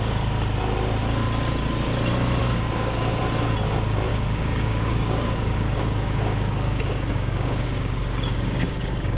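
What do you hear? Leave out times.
ATV engine running steadily as the vehicle drives along, heard from on board.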